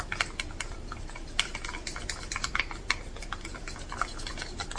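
Wooden craft stick stirring acrylic pouring paint in a small plastic cup: quick, irregular light clicks and scrapes as the stick knocks against the cup.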